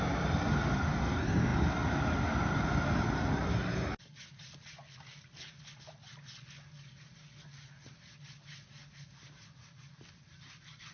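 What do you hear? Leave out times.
A gas burner torch running with a loud, steady rush as it singes the hair off a slaughtered pig.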